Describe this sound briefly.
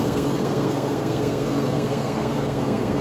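Plastic recycling machinery running: a steady motor hum with a few held tones from the pellet-making extruder.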